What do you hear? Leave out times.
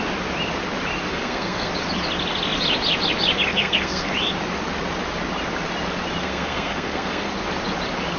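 Nature-sound background.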